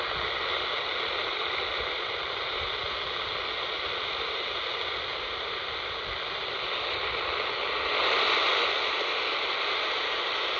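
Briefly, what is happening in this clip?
AM radio static hissing steadily from a handheld scanner's speaker tuned to 27.045 MHz, with no voice coming through.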